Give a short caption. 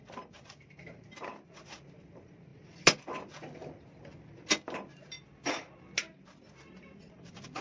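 Hand hammer striking a cold chisel held against a steel clutch plate: sharp metallic clinks with a brief ring, in irregular bursts of a few blows and single strikes, as the plate is stripped for relining.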